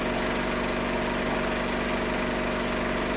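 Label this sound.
film projector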